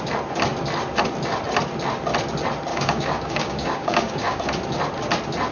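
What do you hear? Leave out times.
Easton Ghost Unlimited composite bat being rolled back and forth by hand through a bat-rolling press with green rollers, to break in the barrel.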